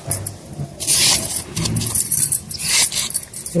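Knife scraping the peel off raw green bananas in a few rough strokes, with a light clink of bangles on the working wrist.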